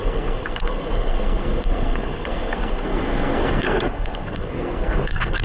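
Riding noise from a bicycle on a paved street: steady wind and road rumble on the microphone, with scattered light clicks and rattles, and a louder rush of noise near the end.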